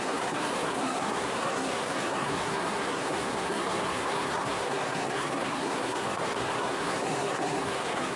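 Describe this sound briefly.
Steady rain falling: an even hiss with the odd louder drop standing out.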